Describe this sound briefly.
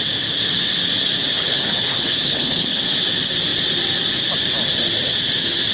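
Steady chorus of insects: a continuous high-pitched drone that holds the same pitch and level throughout.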